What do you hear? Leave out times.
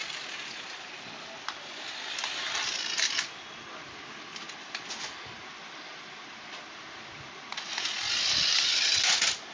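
Small toy RC car driven across a hard floor in three short runs, each a burst of whirring from its little electric motor and plastic wheels, with scattered light clicks.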